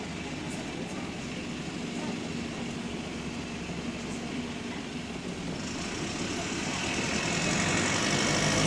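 Bus engine running, heard from inside the passenger cabin, with the clickety-clack of worn engine rods; it grows louder over the last few seconds.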